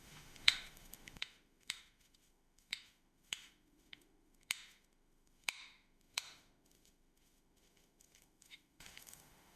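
Sesame seeds rattling out of a shaker onto rice. Then a metal spoon clinks against a ceramic bowl about seven times while breaking up soft-boiled eggs in the rice. Near the end come soft squishing and scraping sounds as the rice is stirred.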